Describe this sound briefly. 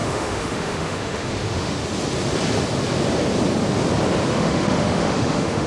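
Ocean surf: waves breaking heavily in the shorebreak and washing up a sandy beach, a steady rushing roar.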